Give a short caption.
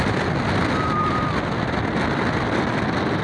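Zierer launched roller coaster train running along its steel track at speed, wheels rumbling under a steady rush of wind over the microphone.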